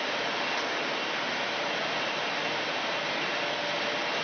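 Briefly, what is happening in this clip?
Automatic copy-paper roll-to-sheet cutting machine running: a loud, steady mechanical whir and hum with no distinct cutting strokes.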